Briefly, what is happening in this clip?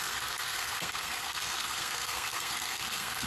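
Chicken drumsticks frying in butter and their own juices in a nonstick pan, a steady sizzle as they brown. A plastic slotted spatula gives a faint click or two while it turns them.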